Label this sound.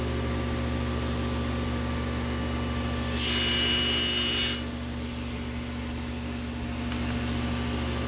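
table saw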